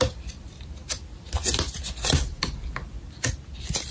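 Tarot cards being handled: a scattering of faint, short clicks and soft card flicks, the loudest a little past the middle.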